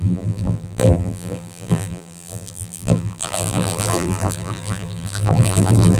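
Two sharp knocks in the first half, then a double-bladed kayak paddle dipping into the water and splashing with each stroke from about halfway through.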